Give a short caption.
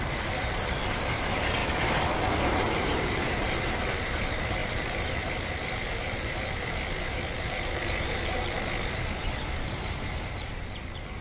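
A bicycle being ridden, its chain and freewheel ratchet clicking and rattling steadily.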